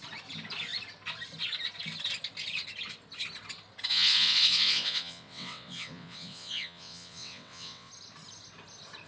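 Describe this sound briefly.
Budgerigars in their nest chattering with dense, rapid chirps and clicky calls.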